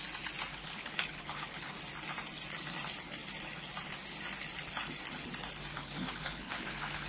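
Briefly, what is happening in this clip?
Heavy monsoon rain falling steadily on a wet street and puddles: an even hiss with many scattered drop ticks.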